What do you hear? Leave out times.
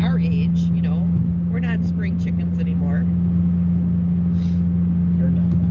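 Steady low hum of a moving car heard from inside the cabin, with talking over it at times.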